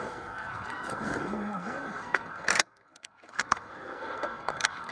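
A flock of greylag geese honking overhead, many calls overlapping. A sharp shotgun shot cuts in a little past halfway, and a second shot comes near the end.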